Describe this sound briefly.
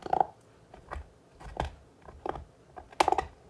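Alaskan malamute gnawing on a bone, its teeth giving irregular crunches, cracks and wet clicks.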